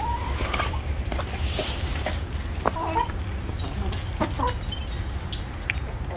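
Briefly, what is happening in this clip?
A flock of hens clucking now and then while they feed.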